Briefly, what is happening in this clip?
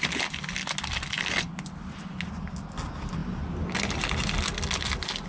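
Small clear plastic bag crinkling as it is handled, in on-and-off bursts of crackly rustling.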